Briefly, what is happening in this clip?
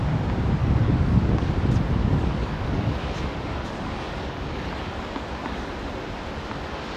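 Outdoor wind buffeting the microphone in gusts that swell and fade.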